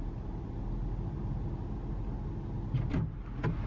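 A vehicle engine idling with a steady low hum. A sharp knock comes about three seconds in, and a lighter one half a second later.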